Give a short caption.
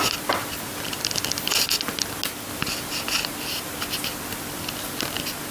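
Maltese puppy gnawing and scrabbling at a bristly ball toy: irregular scratchy rasps and sharp clicks.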